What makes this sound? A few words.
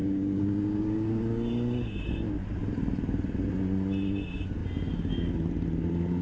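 motorcycle engine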